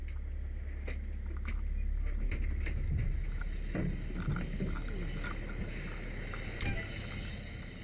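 Low steady rumble of the fire truck's idling engine heard from the cab, then a series of knocks and thumps as a firefighter climbs down the truck's step and out of the cab, with the rumble dropping away about three seconds in.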